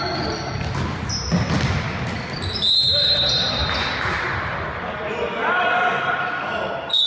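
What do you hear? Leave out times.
Basketball game on a hardwood gym court: players shouting, the ball bouncing, and the sound echoing in the hall.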